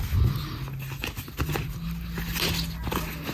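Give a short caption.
Opinel No. 8 mushroom knife and its leather sheath being handled: the folded wooden-handled knife is pushed into the sheath and the sheath turned over, with leather rubbing and scattered sharp clicks, three of them louder.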